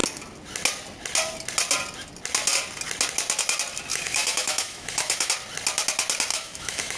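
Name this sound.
airsoft gun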